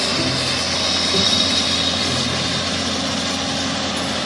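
Heavy diesel engine running steadily, from a John Deere excavator on the bed of a flatbed truck.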